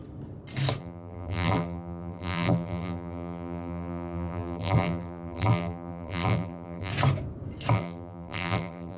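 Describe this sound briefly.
Kitchen knife chopping green chilies on a cutting board.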